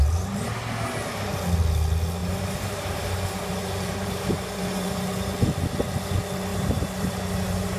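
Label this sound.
diesel engine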